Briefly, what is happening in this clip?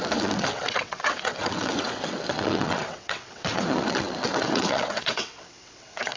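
Skateboard wheels rolling back and forth on a plywood mini ramp.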